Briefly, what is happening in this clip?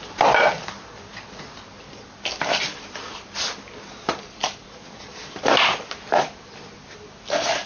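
Green foundry sand being scooped from a pile with a hand scoop and tipped into a metal moulding flask: a series of short scrapes and rustling pours.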